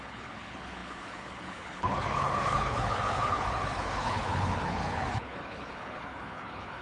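Steady traffic hum, with a louder stretch in the middle where a siren wails once, rising and then falling in pitch; that stretch starts and stops abruptly.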